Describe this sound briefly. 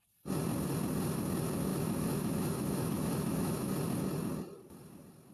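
Pink-noise test signal from Smaart's signal generator played through an 8-inch installation loudspeaker for acoustic measurement.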